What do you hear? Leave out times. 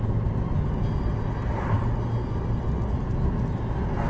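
Steady engine and road hum of a car driving, heard from inside the cabin.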